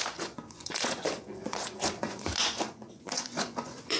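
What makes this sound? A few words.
slime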